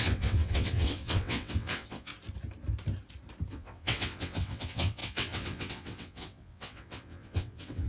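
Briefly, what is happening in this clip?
A domestic cat chasing and pouncing on a wand toy: quick irregular taps, clicks and scratches of paws and claws on tatami and a wooden floor.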